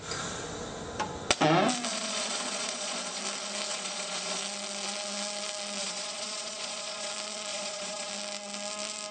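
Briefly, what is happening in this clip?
Pulsed MIG welding arc from a Lincoln Electric Flextec 500X with a PF42 wire feeder, running 1.2 ER70S6 steel wire in 90/10 mixed gas.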